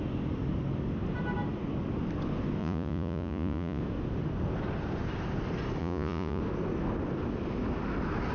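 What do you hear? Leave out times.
Motorbike and scooter engines running and revving close by in street traffic, their notes rising and falling, over a low wind rumble on the microphone of a moving bicycle.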